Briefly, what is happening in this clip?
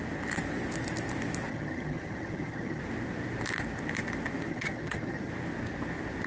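Pet mouse nibbling a crunchy puffed treat.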